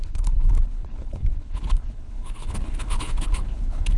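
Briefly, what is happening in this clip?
Graphite pencil scratching on drawing paper in quick, repeated short strokes as fur is sketched, with a low rumble underneath.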